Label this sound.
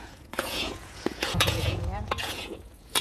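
stirring spatula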